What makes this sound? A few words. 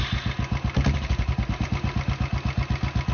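motorcycle exhaust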